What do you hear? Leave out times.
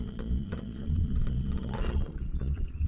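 Bow-mounted electric trolling motor running.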